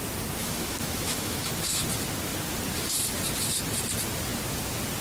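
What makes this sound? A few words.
rustling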